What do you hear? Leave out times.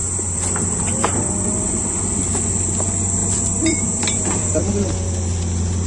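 A hammer striking the steel track of an amphibious excavator.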